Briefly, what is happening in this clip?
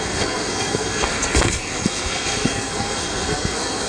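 Handling noise of a phone held in the hand while it is moved and repositioned: rubbing and small knocks.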